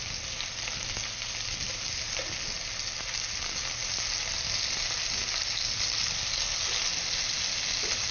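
Flour-coated shrimp frying in hot butter and oil in a pan: a steady sizzle with faint scattered crackles, growing a little louder as more shrimp are laid in.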